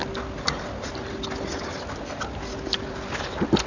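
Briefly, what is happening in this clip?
Close-up eating sounds: irregular wet clicks and smacks of chewing and of fingers pulling apart a cooked chicken leg, over a faint steady hum.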